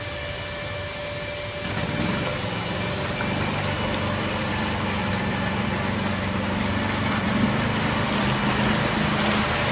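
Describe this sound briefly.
Mudd Ox amphibious tracked ATV's engine running steadily as the machine pushes through flooded swamp water, growing louder as it approaches.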